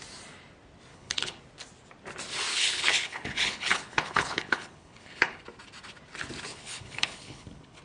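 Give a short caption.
A sheet of A4 paper being folded by hand on a cutting mat: rustling and crinkling as it is lifted and turned, and rubbing as the folds are pressed and creased flat, in several bursts.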